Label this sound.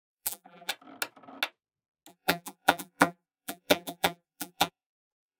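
magnetic balls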